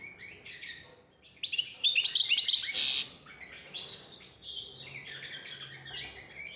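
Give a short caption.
European goldfinch singing.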